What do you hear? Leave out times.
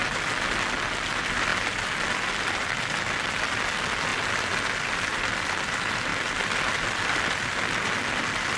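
Heavy rain falling: a steady hiss of dense drops that holds without letup.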